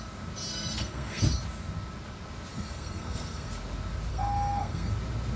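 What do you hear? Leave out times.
City bus door-closing warning.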